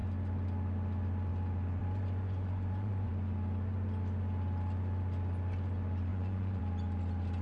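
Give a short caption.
Tractor engine running steadily under load as it pulls an International Harvester six-disc plough through the soil: a constant low drone that does not change.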